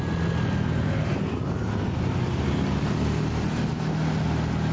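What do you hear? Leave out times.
A motorcycle engine running at a steady low hum with road and wind noise, while riding along in traffic.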